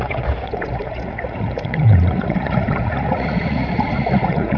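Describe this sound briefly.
Underwater sound of scuba breathing: a steady bubbling, gurgling bed.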